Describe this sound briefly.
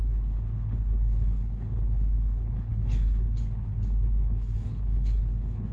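Interior noise of an ES2G 'Lastochka' (Siemens Desiro RUS) electric multiple unit in motion: a steady low rumble inside the passenger car, with scattered faint clicks.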